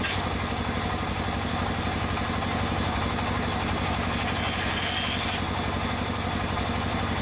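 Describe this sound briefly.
Large vertical band saw running steadily as its blade rips lengthwise through a crooked teak slab: a constant machine hum.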